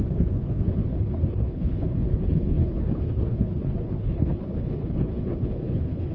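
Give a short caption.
Steady low rumble of wind buffeting the microphone of a bicycle-mounted camera while riding, mixed with tyre noise on asphalt.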